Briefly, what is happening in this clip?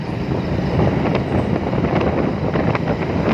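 Wind buffeting the microphone of a rider on a moving motor two-wheeler, mixed with the bike's engine and road noise as a steady rush.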